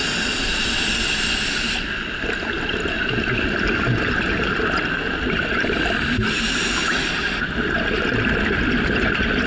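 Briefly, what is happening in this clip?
Scuba diver breathing through a regulator, heard underwater.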